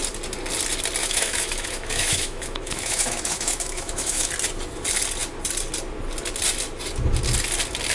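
Continuous crinkling and rustling of something being handled, with one low thump about seven seconds in.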